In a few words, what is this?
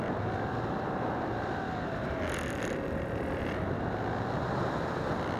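wind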